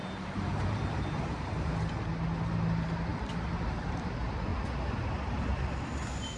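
Street traffic noise, with a motor vehicle's low engine hum close by that fades out about halfway through.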